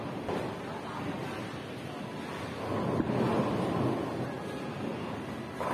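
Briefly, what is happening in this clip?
Bowling alley noise: balls rolling on wooden lanes and pins clattering, over a steady rumble from the alley.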